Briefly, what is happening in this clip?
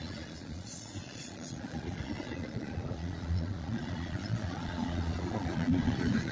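Double-stack intermodal well cars rolling past on the rails: a continuous rumble and clatter of steel wheels, swelling and easing as the cars go by.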